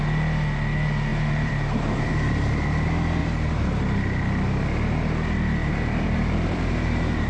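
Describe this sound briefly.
CFMoto CForce 625 ATV's single-cylinder engine running under way, its pitch rising and falling with the throttle.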